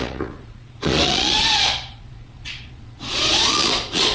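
Handheld power tool run in short trigger bursts: a loud burst about half a second in with the motor pitch rising and falling, a second burst near the middle, then a string of quick short bursts, roughly three a second.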